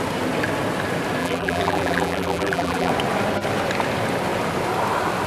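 Continuous dense clatter of many small plastic balls rolling, dropping and being lifted through motorised LEGO Great Ball Contraption modules, a rain-like patter of countless tiny ticks.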